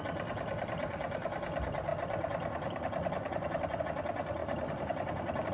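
AC servo motor and the DC motor coupled to it as a load, running with a steady whirring hum.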